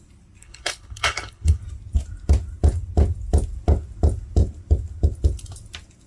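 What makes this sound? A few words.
tapping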